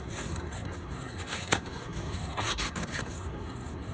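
Small craft scissors cutting paper along a drawn outline: a few short, separate snips with the soft rustle of the paper being turned.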